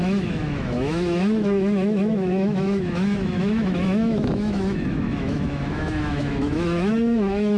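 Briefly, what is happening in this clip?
125 cc two-stroke dirt bike engine racing at high revs.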